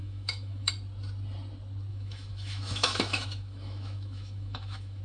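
Metal kitchen tongs clicking and scraping against an aluminium steamer tray and glass bowls as cubes of steamed pumpkin are picked up and dropped in: a couple of light clinks early, then a cluster of scraping and clinks about two and a half seconds in.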